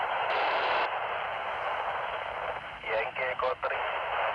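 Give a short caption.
Handheld FM transceiver's speaker hissing loudly with the noisy satellite downlink.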